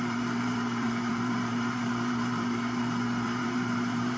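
Electric shop hoist's motor running with a steady hum, moving its hook out of the way; it cuts off at the end.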